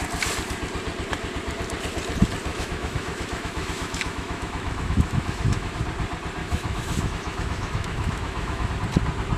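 Small motorcycle engine idling with a steady, even putter. It gets louder and rougher about halfway through.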